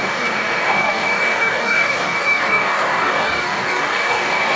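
Boeing 747-400D jet engines running loud as the airliner rolls along the runway: a steady rush of noise with a high whine held on one pitch, growing slightly louder.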